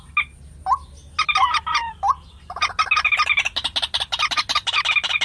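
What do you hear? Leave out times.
A recorded moorhen (mandar) lure call.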